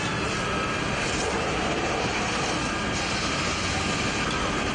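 Fire engines running to feed the hoses. A steady noisy roar with a few faint, steady whining tones in it.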